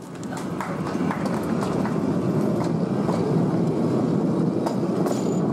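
Miniature Planet 4w battery-electric locomotive and a single carriage rolling past on the track, the steel wheels giving a steady rumble with scattered clicks. The sound builds about half a second in and then holds.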